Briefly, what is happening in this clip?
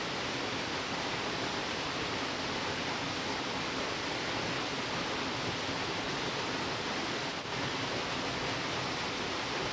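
Rushing river water, a steady loud hiss of flowing current.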